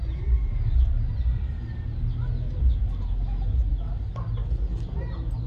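Chickens clucking faintly over a steady low rumble.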